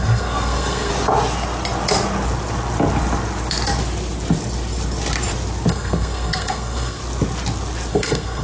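Glass canning jars lifted with a metal jar lifter and set down one by one on a wooden counter: a series of light knocks and clinks, roughly one a second.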